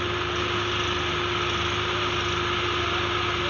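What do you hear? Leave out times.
Massey Ferguson 9500 and Swaraj 855 diesel tractor engines running hard under load in a tug of war, pulling against each other on a chain.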